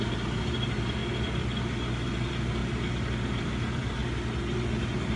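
Steady hum of a reef aquarium's running pumps and equipment, several low tones over a faint hiss, with a single short click near the end.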